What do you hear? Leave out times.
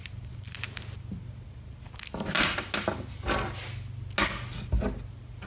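Small steel screws and a steel vise jaw plate being handled on a wooden workbench: a few sharp, ringing metal clinks.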